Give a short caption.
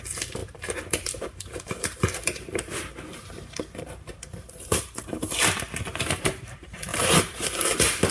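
Packing tape being torn and peeled off a parcel.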